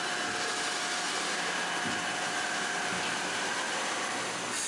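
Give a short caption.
Hwacheon horizontal CNC turning center cutting an aluminium 6061 part under coolant spray: radial drilling with a live tool.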